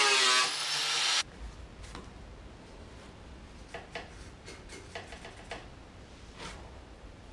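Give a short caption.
Small cut-off tool with a thin cutting wheel running against the fender's sheet metal, a steady whine with a hiss.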